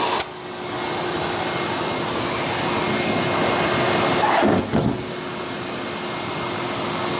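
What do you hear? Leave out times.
Numatic Henry vacuum cleaner running, a steady motor hum under loud rushing air as it sucks strips of toilet paper up its hose; the sound dips briefly several times.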